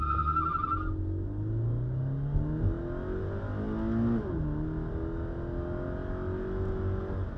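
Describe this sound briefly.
Toyota 86's flat-four engine, heard from inside the cabin, accelerating with its revs climbing.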